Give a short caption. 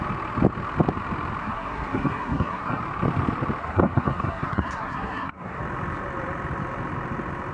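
Heavy diesel engine idling steadily.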